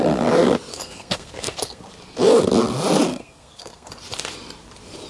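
Zip on a tuning-fork carrying case being pulled closed in two long strokes, one at the start and one about two seconds in, followed by a few light clicks.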